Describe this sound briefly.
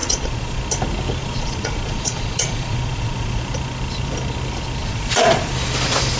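Metal parts of a moped engine being worked on a bench while bearings are fitted into the case.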